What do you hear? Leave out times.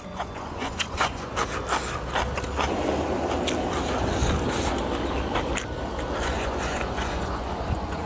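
Chewing, and grilled honey chicken being torn apart by hand, making many short crackling clicks over a steady low rumble.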